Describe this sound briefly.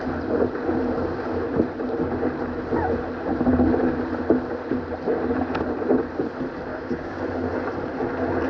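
Weta trimaran planing fast through choppy water: a steady rush of water along the hull, broken by frequent sudden splashes of spray.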